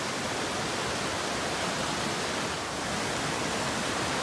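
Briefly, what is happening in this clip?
Mountain stream rushing over boulders in small cascades: a steady, even rush of water.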